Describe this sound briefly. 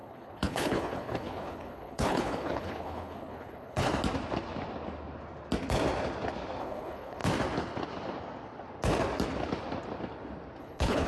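A 1.4G consumer firework cake firing aerial shells.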